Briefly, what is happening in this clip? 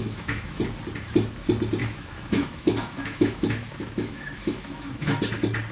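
Tocino (cured pork) boiling in water in an aluminium wok.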